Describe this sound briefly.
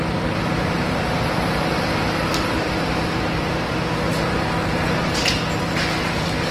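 Hitachi Zaxis 350 high-reach demolition excavator running with a steady diesel engine drone, broken by scattered sharp cracks and clatters as its crusher jaw breaks concrete at the top of the building.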